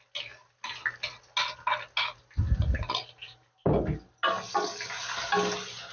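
Wooden spatula scraping and clattering against an aluminium pot as ginger-garlic paste is stirred into onions frying in oil, with two heavy knocks about three and four seconds in. From about four and a half seconds in, the oil sizzles steadily as the paste hits it.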